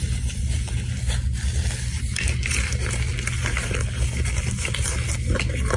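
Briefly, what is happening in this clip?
Thin plastic packaging crinkling and rustling as it is handled, with scattered small crackles and clicks.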